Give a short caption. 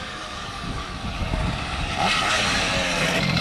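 Small two-stroke moped engines running while riding, fading in from silence.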